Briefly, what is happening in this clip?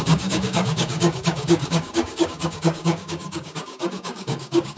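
Back saw cutting by hand into a softwood post, rapid rasping strokes sawing dovetails.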